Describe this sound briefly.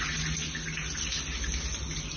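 Shower running in a tiled stall, water spraying onto the tiles with a steady hiss and irregular splashes.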